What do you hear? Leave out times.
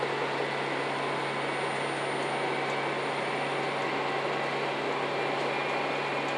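JR Shikoku N2000-series diesel multiple unit heard from the front of the cab as it accelerates.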